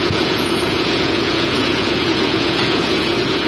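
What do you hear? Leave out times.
Engine of a Kaishan KG420 crawler down-the-hole drill rig running steadily, a constant low hum under an even mechanical noise, while its hydraulic controls are worked.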